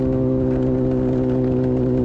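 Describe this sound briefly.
Kawasaki ZX-10R's inline-four engine running at steady road speed, its pitch drifting gently up and down.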